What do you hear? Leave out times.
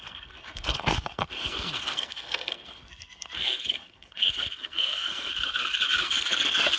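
Traxxas Rustler RC truck's electric motor and drivetrain whining under throttle, its pitch wavering, in two long stretches.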